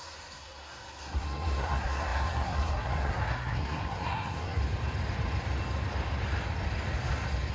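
Grain train of covered hoppers rolling past, a steady low rumble of wheels on rail that starts suddenly about a second in.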